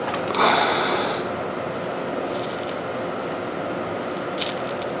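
Near quiet room tone with faint handling noises from a soldering iron and solder wire: a short soft rustle about half a second in and brief light hisses twice later on.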